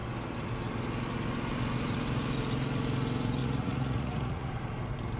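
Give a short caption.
Car driving at highway speed, heard from inside the cabin: steady tyre and road noise with a low engine hum.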